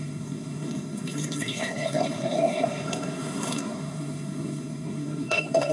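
Clear salt solution being poured from a glass beaker into a glass jam jar, trickling for about two seconds. Near the end come a few sharp glass clinks as the beaker's lip touches the jar rim. A steady low hum runs underneath.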